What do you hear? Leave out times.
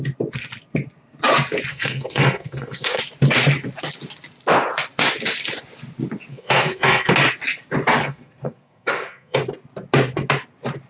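Hockey card box and packs being opened by hand: packaging torn and crinkled and cards handled, in irregular bursts of rustling.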